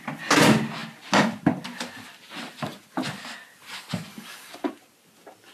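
Hurried footsteps with knocks and thumps through a house, two loud thumps about half a second in, then lighter, irregular steps that stop about a second before the end.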